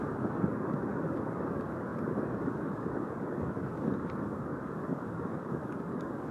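Steady distant roar of an explosive volcanic eruption as its ash column billows upward, easing slowly.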